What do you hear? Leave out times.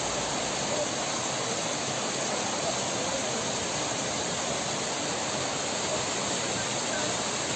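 Mountain waterfall and its snowmelt stream rushing over rocks: a steady, unbroken roar of water.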